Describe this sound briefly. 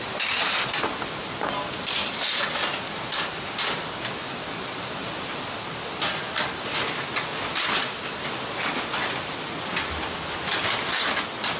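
Steady rushing of a stream under scattered sharp clicks and clinks of objects being handled.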